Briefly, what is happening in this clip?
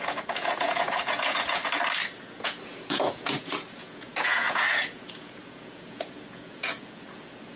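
Rapid clicking, tapping and rattling of screwdrivers against the metal chassis of a Kodak Carousel slide projector as its small screws are taken out.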